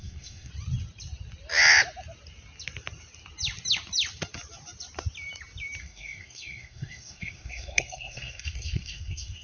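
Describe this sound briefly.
House crows cawing.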